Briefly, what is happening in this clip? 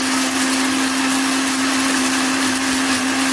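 Electric blender running continuously at one steady speed, grinding soaked dried red chillies, garlic and onion with soy sauce, vinegar and oil into a spicy red sauce.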